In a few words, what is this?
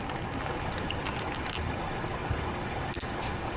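handling clicks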